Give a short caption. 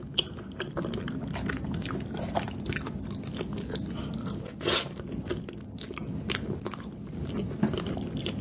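Close-miked chewing of chewy rice cakes and fish cake in a creamy sauce: wet mouth sounds with many small clicks.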